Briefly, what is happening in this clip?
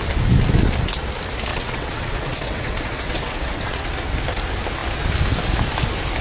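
A heavy downpour of rain and hail pours down steadily, with a few sharp taps of stones striking.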